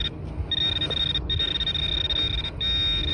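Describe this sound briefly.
Handheld metal-detecting pinpointer probe giving two short beeps.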